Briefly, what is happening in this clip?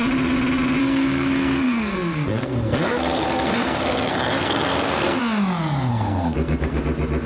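Naturally aspirated Honda Civic drag car's four-cylinder engine held at high revs, dipping and climbing in pitch several times.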